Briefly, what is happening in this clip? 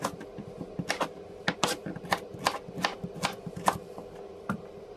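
Kitchen work: quick, irregular runs of sharp taps and clicks, with a couple of short scraping sounds.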